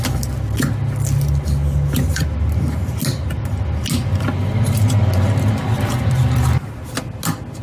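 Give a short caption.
Slime being poked, squeezed and pressed by hand.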